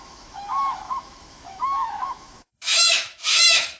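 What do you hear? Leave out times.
Sandhill cranes calling.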